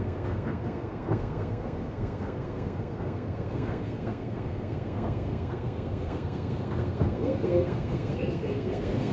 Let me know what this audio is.
Soundscapes > Urban
on the train to school
announcement, station, train